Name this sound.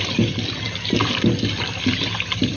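tap water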